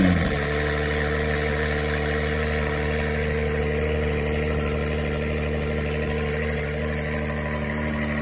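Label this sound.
car engine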